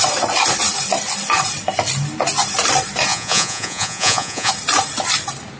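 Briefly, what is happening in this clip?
Wooden spatula stirring and scraping dry fennel seeds, fenugreek seeds and black peppercorns around a non-stick pan as they dry-roast, with irregular clicks and scrapes.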